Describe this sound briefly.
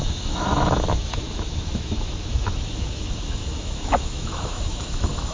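Steady chorus of summer insects from the surrounding woods.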